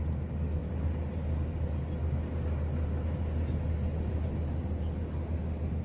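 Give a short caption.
Steady low rumble of harbour-front ambience, with a faint steady hum running through it and no distinct events.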